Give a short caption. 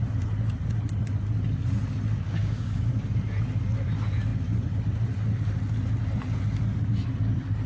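Boat motor running steadily, a constant low hum with no change in speed.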